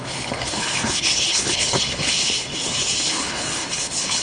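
A hand rubbing a sheet of paper laid over an inked rubber stamp, burnishing it onto the ink to take a print. It sounds like a faint, dry, papery rubbing in uneven strokes.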